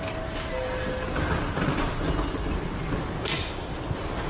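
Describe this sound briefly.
Ticket vending machine reading an inserted card, making a few short mechanical clicks over a steady station hum.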